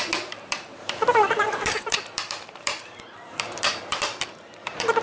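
Metal masher knocking and scraping against a small metal cup while ripe bananas are mashed: irregular sharp clinks, several a second.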